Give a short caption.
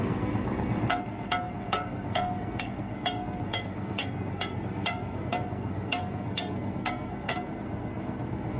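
An engine running steadily.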